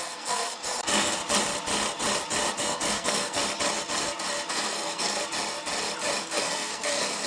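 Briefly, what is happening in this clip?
Wood lathe turning a glued-up wooden cylinder while a hand-held chisel cuts into it: a continuous scraping rasp of the tool on the spinning wood, broken by many short breaks as the cut lightens or the tool lifts.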